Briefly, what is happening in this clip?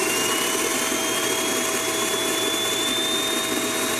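Homemade turbocharger gas turbine jet engine running loudly with a rushing noise.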